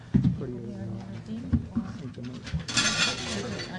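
Indistinct chatter of several people talking in a meeting room, with a short burst of noise, the loudest moment, about three seconds in.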